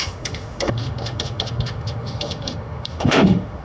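Light clicking and clinking of metal hardware being handled and worked, irregular small ticks, with a louder scrape or rustle a little over three seconds in.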